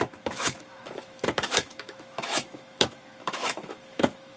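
Trading-card packaging being torn open and handled: a string of short, sharp rustles and rips of wrapper and cardboard, with a faint steady hum underneath.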